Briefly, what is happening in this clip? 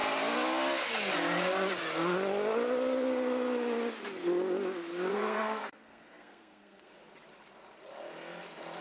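Rally car engines at full throttle on a special stage, their pitch climbing through the gears and dropping sharply on lifts and downshifts. The sound breaks off abruptly a few times as one car gives way to the next.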